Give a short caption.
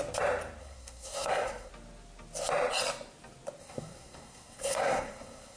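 Chef's knife slicing peeled raw potatoes into wedges on a wooden cutting board: about nine separate, unevenly spaced cuts, each a sharp knock of the blade on the board with a brief scraping hiss.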